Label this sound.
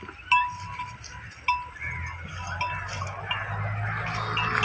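bell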